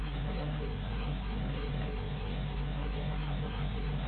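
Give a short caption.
Steady electrical mains hum: a low buzz of several unchanging tones over a faint hiss, with no rise or fall in level.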